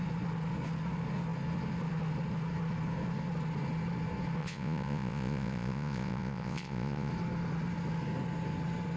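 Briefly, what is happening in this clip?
Pit furnace for melting brass running under forced draught: its air blower gives a loud, steady drone with an even hum and a fixed higher tone. A few short clicks sound over it.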